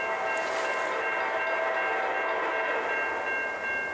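Locomotive air horn of an approaching freight train sounding a long, steady blast in the distance, fading near the end, over a steady high ringing.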